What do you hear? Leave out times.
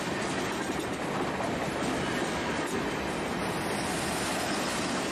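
Freight cars rolling past close by: a steady, loud rumble and clatter of steel wheels on the rails.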